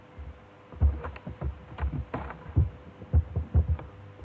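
About a dozen faint, irregular dull thuds and clicks of a computer mouse and keys being worked on a desk.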